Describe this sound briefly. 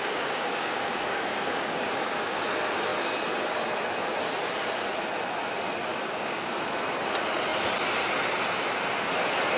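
Four-engine Airbus A340-300's CFM56 jet engines running at low thrust as the airliner taxis.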